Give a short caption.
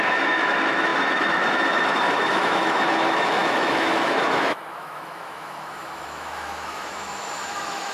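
Sound Transit Link light-rail train arriving at an underground station.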